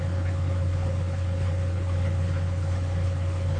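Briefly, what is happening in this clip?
Egg-battered stuffed jalapeño frying in hot oil in a wok: a faint even sizzle with a few small ticks, under a steady low hum.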